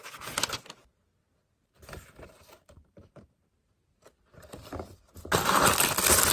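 Paper sheets and a taped cardboard shipping box being handled, rustling and crinkling. The sound drops to dead silence twice and is loudest near the end.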